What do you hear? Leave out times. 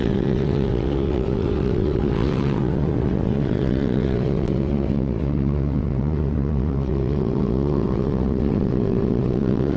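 Suzuki SV650's 645 cc V-twin engine running at cruising speed, its pitch rising and falling several times with the throttle, over steady wind noise.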